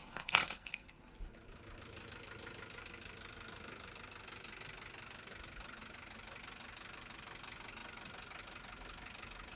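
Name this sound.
bus engine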